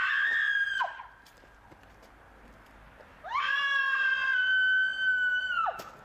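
A woman screaming twice, very high-pitched and loud: a shrill scream that has risen in pitch and breaks off about a second in, then after a short pause a second scream held at one high pitch for over two seconds that cuts off suddenly near the end.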